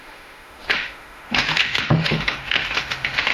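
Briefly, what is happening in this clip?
Clothes hangers clinking and scraping along a closet rod as hanging clothes are pushed aside.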